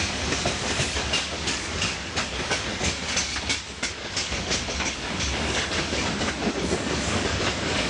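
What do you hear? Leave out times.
Freight train of covered hopper wagons passing close by, wheels clattering rhythmically over the rail joints.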